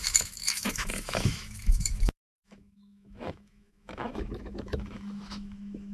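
Jangling, clicking handling noise on the boat as the little spotted bass and the topwater lure's treble hooks are handled. It cuts off suddenly about two seconds in. A low steady hum from the bow-mounted Minn Kota electric trolling motor follows, with a few light clicks.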